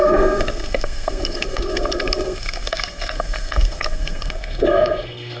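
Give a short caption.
Underwater sound heard through a camera's waterproof housing.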